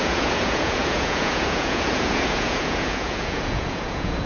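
Steady rushing noise of a CRH380A high-speed train passing at speed along a snow-covered track, stirring up powder snow. The noise eases a little near the end and then cuts off abruptly.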